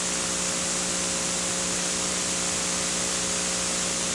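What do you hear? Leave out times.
Steady electrical hum with constant hiss on the old recording's audio track, unchanging throughout, with no game sounds or voices audible above it.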